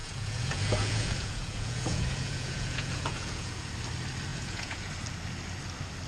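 Toyota Tacoma pickup's engine running at a low, steady hum as the truck creeps away at full steering lock. It fades a little after about four seconds as the truck draws away.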